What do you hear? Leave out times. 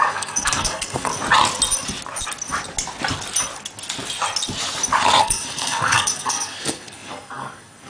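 A beagle mix and a pit bull play-fighting mouth to mouth, making a run of irregular dog play noises.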